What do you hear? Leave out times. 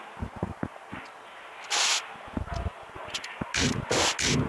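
Kitchen handling sounds: scattered sharp knocks and clicks of a plastic colander and spoon against a metal pot, with a few short rushing bursts as cooked corn kernels are tipped from the colander into the pot.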